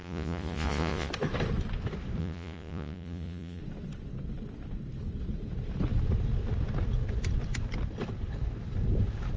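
Bicycle riding on a rough path: a steady low rumble of tyres and wind on the microphone, with scattered clicks and rattles from the loaded touring bike over bumps. The rumble grows louder about five and a half seconds in.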